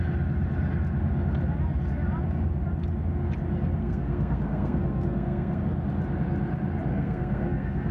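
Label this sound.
diesel locomotive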